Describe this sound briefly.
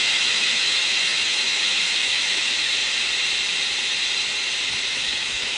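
Wind rustling through tree leaves: a steady hiss that slowly fades.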